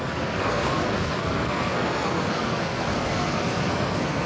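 Surf breaking on a shore, a steady rush of waves, with wind buffeting the microphone.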